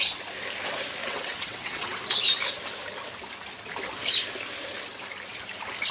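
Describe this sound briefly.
A thin stream of water trickling steadily into a tarpaulin catfish pond.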